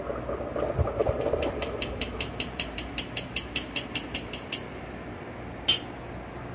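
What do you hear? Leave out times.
A utensil clinking and knocking against a cooking pot.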